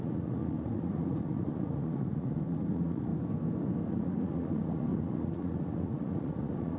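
Airbus A319 cabin noise heard from a seat over the wing while the airliner climbs after takeoff: a steady low rush of engines and airflow with a faint constant hum above it.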